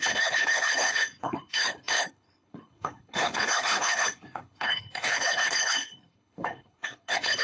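Flat steel hand file rasping across the edge of a forged axe head, sharpening it. Four long strokes of about a second each, with shorter quick strokes in between.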